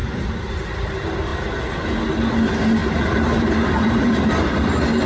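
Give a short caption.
A pair of coupled orange electric locomotives of the Kurobe Gorge Railway rolling closer on narrow-gauge track.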